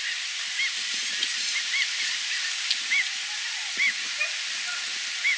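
White ibis giving a scattered series of short honks, several seconds apart at times and closer together at others, over a steady background hiss.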